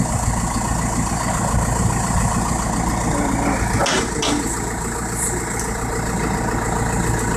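Steady low rumble of an idling vehicle engine, with a brief sharp sound about three and a half seconds in.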